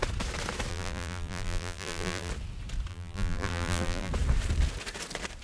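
Snow being knocked off a sagging canvas tent roof: a run of irregular sharp cracks and knocks, with low rumbles about three and a half to four and a half seconds in.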